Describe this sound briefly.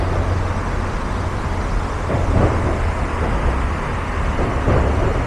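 Steady low rumble of road traffic with general street noise.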